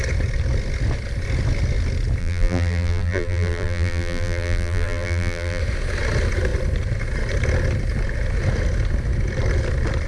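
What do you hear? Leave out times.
Mountain bike rolling over rough ground, its parts rattling and clicking irregularly, with steady low wind rumble on the microphone.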